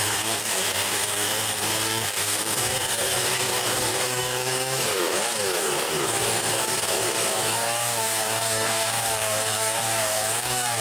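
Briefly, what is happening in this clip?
Large two-stroke chainsaw held at full throttle, ripping lengthwise through an oak log in an Alaskan chainsaw mill.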